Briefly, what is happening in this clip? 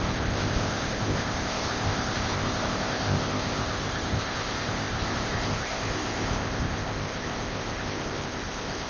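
Waterfall roar.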